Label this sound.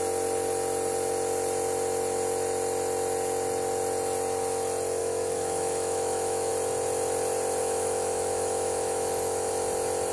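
spray gun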